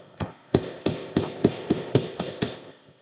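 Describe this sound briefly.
Hammer tapping repeatedly on a Kawasaki 340cc two-stroke twin snowmobile engine's crankcase to break the seal between the case halves. The strikes come quickly in three runs with short pauses between.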